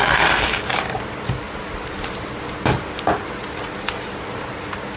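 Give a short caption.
Stretched canvas being handled on a wooden tabletop.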